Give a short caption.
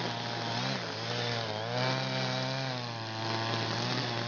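Backpack brush cutter's small petrol engine running at high revs while cutting grass.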